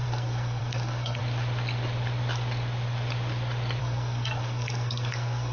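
A person quietly chewing a mouthful of vegetable salad, with a few faint scattered clicks, over a steady low hum.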